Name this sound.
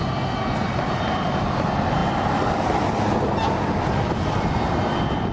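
siren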